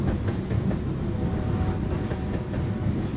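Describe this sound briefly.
Freight train's enclosed autorack cars rolling past close by: a steady rumble of steel wheels on rail with clickety-clack as the wheels cross rail joints.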